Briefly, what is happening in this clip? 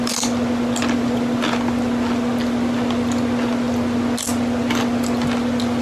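Crisp tortilla chip crunching as it is bitten and chewed.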